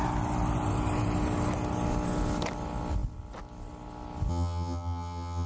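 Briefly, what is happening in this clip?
Vehicle driving on a desert dirt road, heard from a camera mounted on its roof: a loud, steady drone of tyres, engine and wind.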